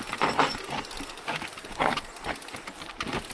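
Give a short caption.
Orbea Rise e-mountain bike ridden over a rocky dirt singletrack: tyres crunching on gravel and stones, with frequent rattles and knocks from the bike over bumps.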